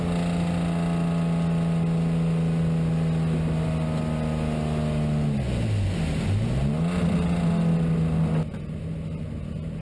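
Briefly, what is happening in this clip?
Subaru race car's engine heard from inside the stripped cockpit, held at high revs with a nearly steady note.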